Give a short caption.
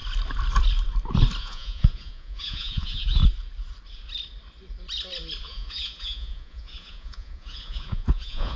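Birds chirping over a river, with scattered knocks and bumps.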